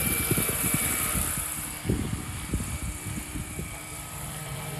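Large radio-controlled Bell 412 scale model helicopter (Roban 800-size) flying past: a high rotor and drivetrain whine with a rushing hiss, loudest in the first second or so and then fading as it moves away. Irregular low thumps of wind on the microphone run underneath.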